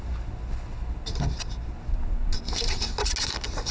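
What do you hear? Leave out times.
Handling noise from a trail camera being bumped and shoved about, picked up by its own microphone.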